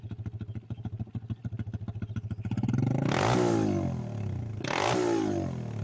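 SSR 125cc pit bike's single-cylinder four-stroke engine, running on a NIBBI carburetor, idling steadily and then blipped twice on the throttle. It revs up sharply and drops straight back to idle each time, the second blip shorter, as a throttle-response check of the carb tuning.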